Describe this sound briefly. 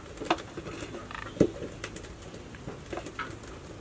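Stone pestle pounding in a stone mortar.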